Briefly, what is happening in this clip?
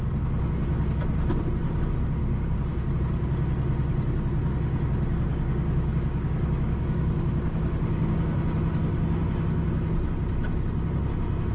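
Semi-truck's diesel engine running steadily while cruising, heard from inside the cab as a constant low drone.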